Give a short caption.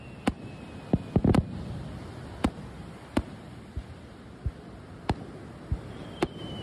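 Fireworks bursting over the sea in a rapid barrage of sharp bangs, some in quick clusters, with a few short falling whistles among them.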